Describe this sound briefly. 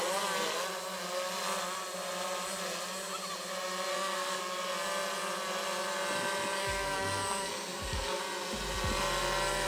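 Multirotor crop-spraying drone's electric rotors whirring in flight, the pitch wavering as the motors adjust.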